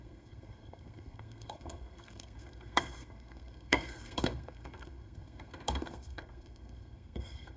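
A spoon stirring thick gravy in a stainless steel saucepan, with a few sharp knocks of the spoon against the pot, the loudest about two and a half and three and a half seconds in.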